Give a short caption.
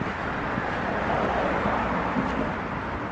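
Steady outdoor urban noise, like distant road traffic, with no distinct events.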